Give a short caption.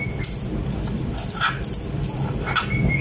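Kitchen knife slicing pickled gherkins on a plastic cutting board.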